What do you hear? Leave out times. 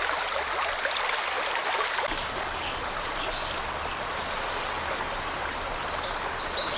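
River water running steadily over shallows, a continuous rushing and trickling.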